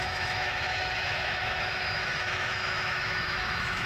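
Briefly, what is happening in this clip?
Tupolev Tu-204 twinjet's engines running: a steady jet whine of several fixed tones over a broad rushing roar.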